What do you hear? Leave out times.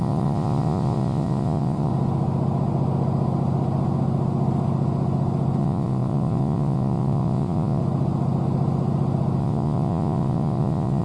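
Underfloor MAN D2876 diesel engine of a Class 769 bi-mode train running steadily with a low, even drone, heard from inside the passenger saloon above it.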